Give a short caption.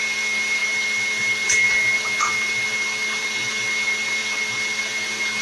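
Electric stand mixer running steadily as it whisks egg whites. Its motor gives a constant hum with a thin high whine. A few faint clicks sound over it.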